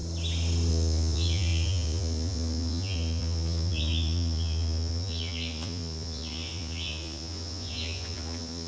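Insects in summer woodland: a steady high buzzing drone with short chirping calls repeated about once or twice a second. A steady low hum sits underneath, louder in the first half, and there are a few light ticks near the end.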